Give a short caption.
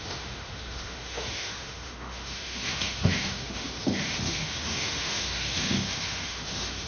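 Handheld shower head spraying a steady stream of water over a dog's coat in a shower stall.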